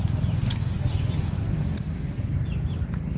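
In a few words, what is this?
engine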